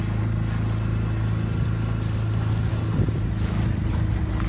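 Dinghy's outboard motor running at a steady cruising speed, a constant low engine drone.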